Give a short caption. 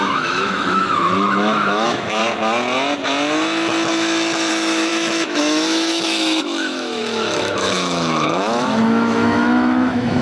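Competition cars revving hard through a slalom, their engine notes climbing and dropping again and again with throttle blips and gear changes, with tyres squealing and skidding on wet tarmac.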